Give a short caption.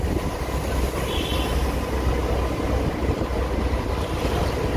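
Steady street traffic noise of motorcycles and scooters, with a heavy low rumble of wind on the microphone as the camera moves along the road.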